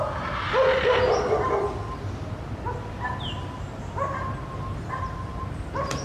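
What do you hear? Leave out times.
Dogs barking and yelping.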